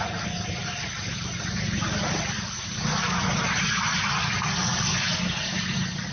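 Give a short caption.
Steady high-pitched drone of forest insects holding one even tone.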